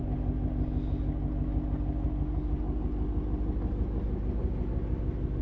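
A 2018 Ford Shelby GT350's 5.2-litre flat-plane-crank V8 idling steadily, through stainless headers and a resonator-delete X-pipe exhaust.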